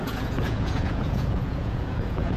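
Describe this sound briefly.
Street traffic noise: motor vehicles running nearby, with a few short clicks and knocks.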